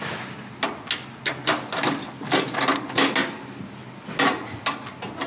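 A nut driver clicking and scraping on the screws of an outdoor air conditioner condenser's sheet-metal access panel: a string of sharp, irregular clicks and taps.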